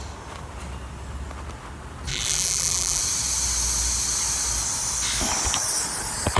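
Air hissing steadily out of an inflated inner tube for about three seconds. Near the end, handling noise and one sharp knock as the camera is moved.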